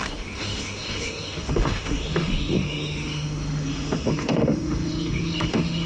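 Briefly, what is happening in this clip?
Birds singing, with many short chirping phrases repeated over and over, along with scattered sharp clicks and knocks from the boat.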